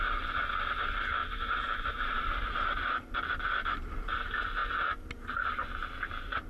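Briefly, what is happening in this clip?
Caterpillar 323 hydraulic excavator at work, heard from inside its cab. The diesel engine gives a steady low rumble under a loud rushing, scraping noise that comes and goes as the boom and bucket dig into rocky ground.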